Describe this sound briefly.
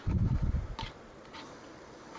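Kitchen knife slicing strawberries on a cutting board.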